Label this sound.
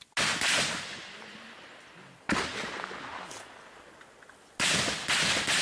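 gunshot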